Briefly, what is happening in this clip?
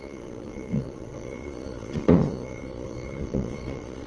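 Irregular knocks and bumps, about a dozen, over a steady low hum.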